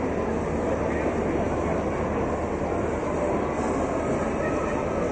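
Indoor crowd hubbub: many people talking indistinctly over a steady low background hum.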